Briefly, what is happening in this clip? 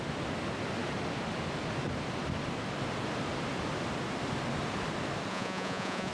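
Ocean surf breaking and washing onto the beach: a steady rushing wash.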